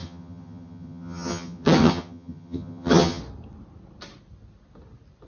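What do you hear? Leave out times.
Scissors snipping the excess off wooden candle wicks, mixed with glass candle jars knocking on a stainless steel table.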